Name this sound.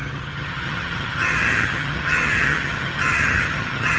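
crow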